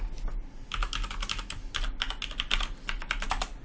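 Computer keyboard being typed on: a quick run of key clicks, starting about a second in and going on for nearly three seconds, as a password is entered at an SSH login prompt.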